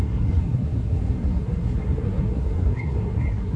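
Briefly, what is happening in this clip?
Airliner cabin noise: a steady low rumble of the engines and airflow, with a steady hum over it.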